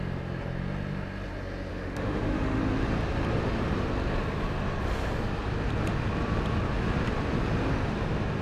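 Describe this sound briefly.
Suzuki Gixxer 250's single-cylinder engine pulling hard.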